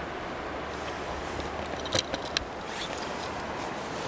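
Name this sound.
river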